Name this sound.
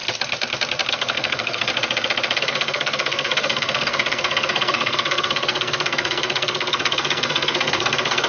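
toy steam engine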